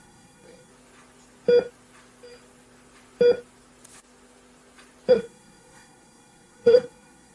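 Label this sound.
heart monitor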